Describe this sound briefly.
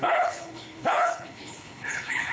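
Close-up eating sounds of fried pork leg being bitten and chewed, with sharp crunching snaps as the loudest events.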